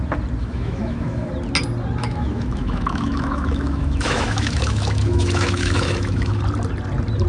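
Water from an outdoor tap running into a container, much louder from about four seconds in. A single sharp click comes about two seconds in.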